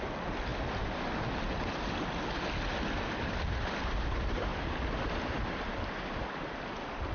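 Steady sea wash of small waves around the kayak, with wind buffeting the microphone in low rumbles.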